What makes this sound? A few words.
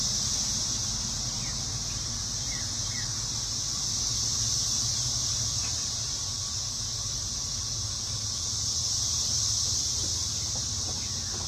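insects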